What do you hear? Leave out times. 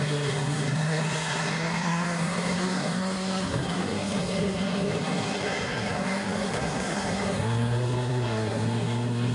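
Lifted mud truck's engine running hard at high revs as it churns through a mud pit. Its pitch rises and falls slowly with the throttle.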